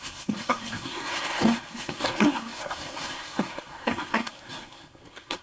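Plastic wrapping rustling and a handful of short plastic knocks as the parts of a home cotton candy machine are unpacked and handled.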